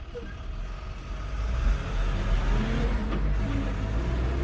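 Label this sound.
truck engine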